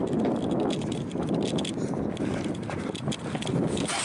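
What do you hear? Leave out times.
Footsteps on asphalt, a quick walking pace of many short strikes, over a steady rush of wind and handling noise on a moving phone microphone.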